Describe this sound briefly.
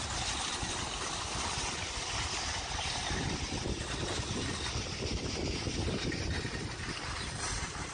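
Shopping cart rattling over parking-lot asphalt as it is pushed away, under a steady outdoor rumble and hiss.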